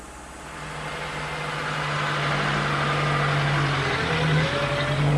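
Van engine pulling away and accelerating, growing louder, with a rising whine a little before the end.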